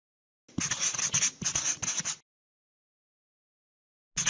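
Scratching in two bursts: one of about a second and a half starting about half a second in, and another starting near the end, with a few soft knocks mixed in.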